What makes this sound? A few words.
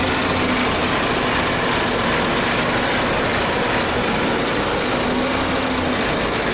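truck engine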